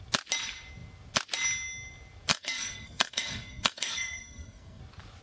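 Five .22LR shots from a Smith & Wesson M&P Sport AR-15 running a CMMG .22LR conversion kit, in an irregular string over about three and a half seconds. Each crack is followed a split second later by the clang of the bullet hitting a steel plate target, which rings on briefly.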